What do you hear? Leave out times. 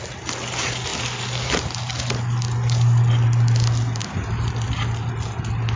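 Riding noise of a bicycle, picked up from its handlebars.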